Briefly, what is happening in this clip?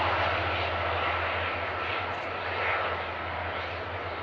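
The jet engines of a Boeing 747-400 freighter running loud during its landing rollout, a steady whine over a rushing noise that slowly grows quieter.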